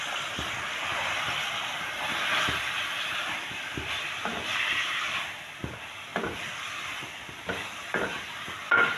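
Wooden spoon stirring kachnar buds through sizzling masala in a metal pot, with knocks and scrapes of the spoon against the pot. The sizzle fades about halfway, leaving scattered knocks, the loudest about three-quarters of the way through.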